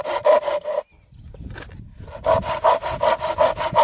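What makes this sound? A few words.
hand saw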